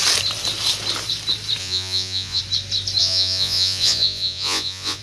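A knife cutting into a jackfruit's rind, a few short sharp cuts and scrapes. A steady high chirping at about seven pulses a second runs underneath.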